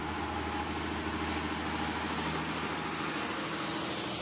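A wheeled farm tractor's engine running steadily as the tractor, towing a trailer piled with hay, passes at close range.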